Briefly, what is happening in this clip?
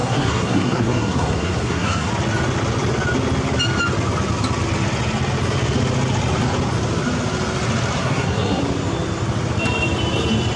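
A convoy of motorcycles riding along with their engines running steadily, mixed with street traffic noise.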